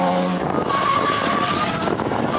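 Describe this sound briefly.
A drift car's engine revving hard.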